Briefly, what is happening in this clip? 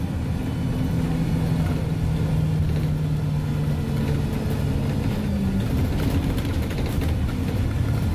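Dennis Dart SLF bus heard from inside, its diesel engine and loud Voith automatic gearbox running under way.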